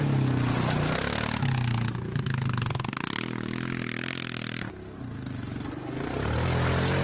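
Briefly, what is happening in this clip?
Quad bike (ATV) engines revving and labouring on an off-road course, the engine note rising and falling again and again as the throttle is worked.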